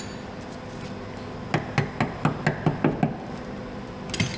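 A quick run of about eight light hammer taps, starting nearly two seconds in, seating the lock clip that holds a brake flexi hose in its bracket. Short metallic clinks come just before the taps and again near the end.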